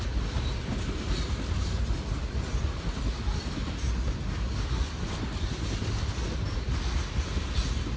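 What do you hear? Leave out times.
A freight train's boxcars and tank cars rolling steadily past: a continuous low rumble of steel wheels on rail that keeps an even level throughout.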